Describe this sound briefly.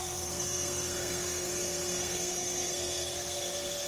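Align T-Rex 450 XL electric RC helicopter hovering low: the steady high whine of its electric motor and gears with the whir of its rotor blades, the pitch wavering slightly now and then.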